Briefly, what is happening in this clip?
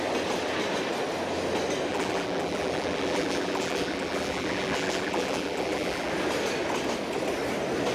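Freight train's wagons rolling steadily past, a continuous rumble with the clickety-clack of wheels over rail joints.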